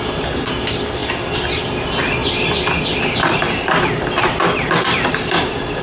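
Handling clicks and knocks of the old carburetor being worked off a Stihl MS210 chainsaw: quiet at first, then about half a dozen sharp clicks and taps from roughly three and a half to five and a half seconds in.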